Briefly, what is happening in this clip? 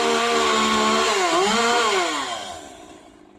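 Gas chainsaw cutting tree branches.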